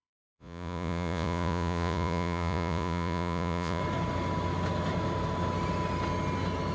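Vögele Super 1800-2 asphalt paver's Perkins diesel engine running steadily, with a constant high whine over the low engine hum. It cuts in abruptly about half a second in.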